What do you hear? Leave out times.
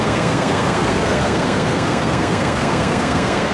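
Rapids and falls of the Chicoutimi River running high in flood: a loud, steady rush of whitewater.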